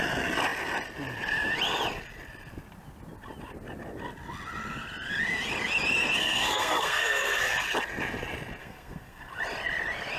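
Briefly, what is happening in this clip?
Losi Lasernut U4 RC rock racer's electric motor and drivetrain whining.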